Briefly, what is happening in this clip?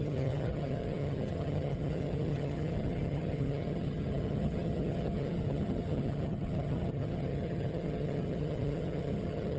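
Mitsubishi Pajero's V6 engine pulling the 4x4 along a snowy track, with rough tyre and road noise under a steady engine note.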